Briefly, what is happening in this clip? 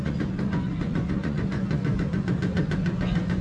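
A vehicle engine running steadily.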